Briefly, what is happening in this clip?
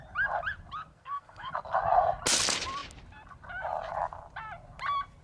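Coyote yipping and whining.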